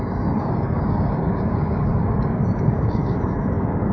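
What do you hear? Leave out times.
Car driving along a paved street: steady road and engine noise with no changes.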